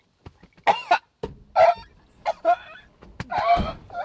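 A man coughing in a run of short, irregular throaty bursts, the last one longer.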